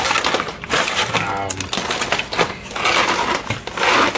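Foil freeze-dried food pouches crinkling and rustling as they are grabbed and shuffled around on a table, in two spells, the second starting about two and a half seconds in.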